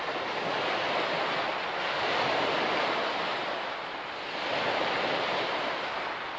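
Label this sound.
waves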